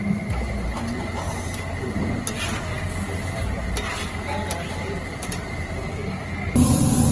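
A long metal spatula scraping and clicking on a large flat tawa griddle as tawa pulao is gathered and scooped onto a plate, with voices in the background. Near the end it switches abruptly to louder, steady sizzling of chopped peppers and onions frying on the hot griddle.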